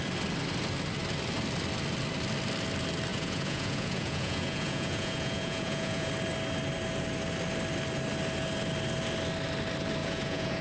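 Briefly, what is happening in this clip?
Helicopter in cruise flight heard from inside the passenger cabin: a loud, steady drone of rotor and turbine engine with a constant high whine.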